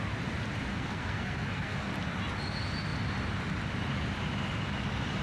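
Steady outdoor background noise, mostly a low rumble of wind buffeting the microphone, with a faint short high note about two seconds in.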